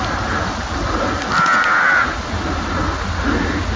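A bird gives one short harsh call about one and a half seconds in, over a faint, steady low rumble.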